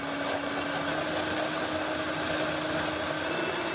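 Electric hand mixer running steadily, its twin wire beaters whisking egg white into a thick foam; a constant motor whine whose pitch creeps slightly higher.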